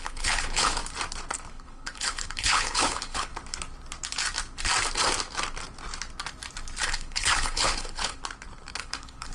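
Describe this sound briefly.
Foil trading-card pack wrappers being torn open and crinkled by hand, in irregular bursts of rustling.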